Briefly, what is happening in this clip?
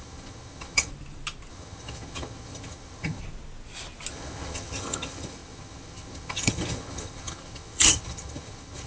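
Small plastic and metal parts being handled and fitted together: scattered light clicks and taps.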